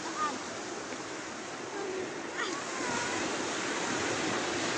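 Sea surf washing onto the shore in a steady rush, with wind on the microphone.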